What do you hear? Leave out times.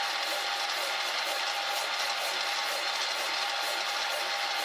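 Belt-driven metal lathe running steadily while turning a shotgun action's central axle: a continuous mechanical whine carrying a few constant tones.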